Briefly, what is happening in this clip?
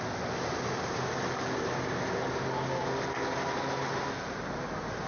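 Wind on the microphone and lapping harbour water, with the low steady drone of a ferry's engines underneath.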